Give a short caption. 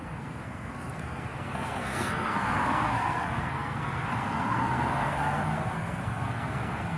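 Road traffic.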